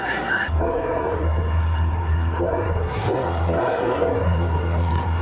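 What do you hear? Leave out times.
A passenger diesel locomotive standing at a platform with a steady high-pitched whine.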